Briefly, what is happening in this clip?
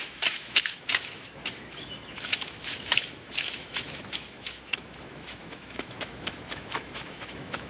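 Boots scuffing and clattering over rock and gravel as someone scrambles between boulders.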